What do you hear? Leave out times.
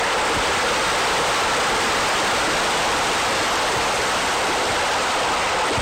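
Loud, steady rush of cascading water from a pool waterfall feature.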